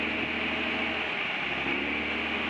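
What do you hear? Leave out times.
John Deere 4520's six-cylinder turbocharged diesel running just after starting.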